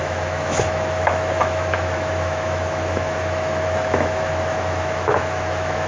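A few light knocks and clicks of small reagent vials and bottles being picked up and set down on a lab bench, the loudest a quick double knock near the end. Under them runs the steady hum of a running fan.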